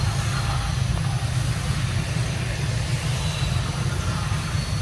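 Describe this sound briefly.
Steady low rumble of wind buffeting the microphone, flickering in level, with no distinct events.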